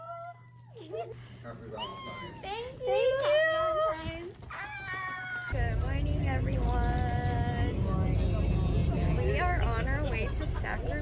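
High-pitched, gliding voices squealing and exclaiming. About five and a half seconds in, a steady low rumble of a bus interior starts under continued voices.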